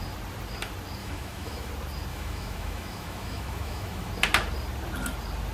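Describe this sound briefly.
A few light clicks and taps of small 47RE valve body parts being handled.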